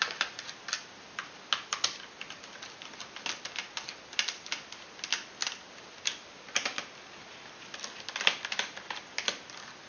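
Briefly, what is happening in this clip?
Small screwdriver backing the screws out of a netbook's plastic bottom cover: irregular runs of small clicks and ticks as the bit works in the screw heads, with short pauses between screws.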